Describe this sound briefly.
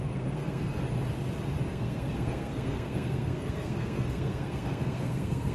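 R142 subway car running at speed through the tunnel: a steady rumble of wheels on rail and running gear heard from inside the car.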